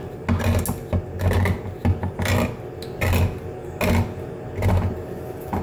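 Hand-held manual can opener being cranked around a soup can, in a series of short grinding strokes, roughly one every two-thirds of a second, that thin out near the end.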